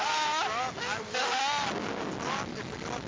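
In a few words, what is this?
laughter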